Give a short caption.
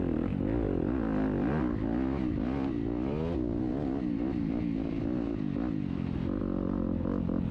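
Enduro dirt bike engine running under way, its revs rising and falling constantly with the throttle.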